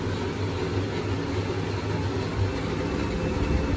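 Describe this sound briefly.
A vehicle engine idling steadily under street background noise, heard as a low, even rumble.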